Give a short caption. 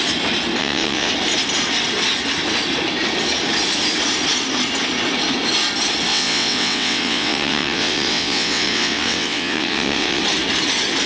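Freight train wagons rolling past at close range.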